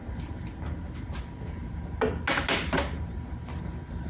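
Light clicks and taps of hard turntable parts being handled as a plate is lifted off the platter and set aside, with a small cluster of sharper clicks about two to three seconds in.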